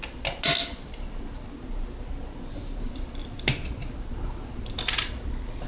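Several sharp clicks and taps of small hard pieces handled by hand at a 3D printer's bed. The loudest comes under a second in, with single clicks near four and five seconds in.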